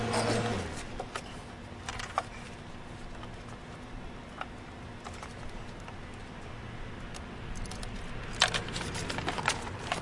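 Scattered light clicks and plastic rattles from handling a Mini Clubman taillight housing, with a denser run of clicks near the end. A low steady hum cuts off about half a second in.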